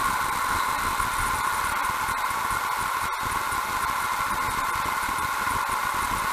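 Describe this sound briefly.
Steady, even hiss that does not change, heard inside a stationary car.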